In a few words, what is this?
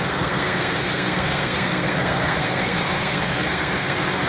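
spray gun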